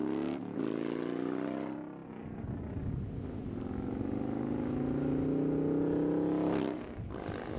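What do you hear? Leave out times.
Harley-Davidson 114-cubic-inch V-twin in Stage II tune with a Feuling 465 cam, running through a D&D Billet Cat exhaust and accelerating hard through the gears. The engine note climbs, drops back at two upshifts, and climbs again each time.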